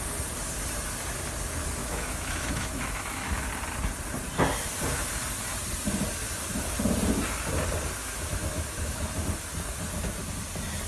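Steam hissing steadily from the Peppercorn A1 Pacific steam locomotive 60163 Tornado, over a low rumble, with a sharp click about four seconds in.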